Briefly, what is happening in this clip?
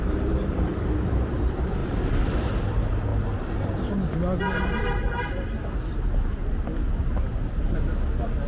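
City street traffic: cars driving past close by.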